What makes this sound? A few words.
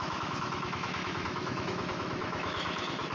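engine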